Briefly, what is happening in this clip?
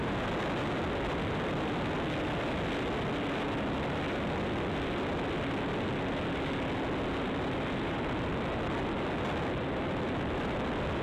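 Model airplane's propeller and motor running in flight, heard through the onboard camera's microphone as a loud, steady rush mixed with wind buffeting.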